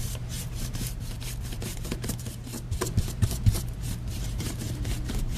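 A stiff natural-bristle flat brush scrubbing over the flat painted surface of a bunny cutout in quick, short strokes, about five a second, in a dry-brushing pass with almost no paint on the bristles.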